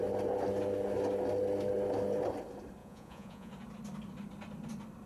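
Hoover Nextra washing machine's drum motor turning the drum with a wet load of bedding during the prewash, a steady hum with a whine, which cuts off suddenly about two and a half seconds in as the drum stops between tumbles. Faint light ticking follows.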